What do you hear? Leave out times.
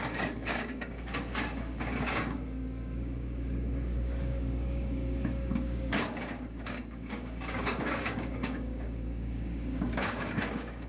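Hitachi Zaxis 110 excavator's diesel engine running steadily.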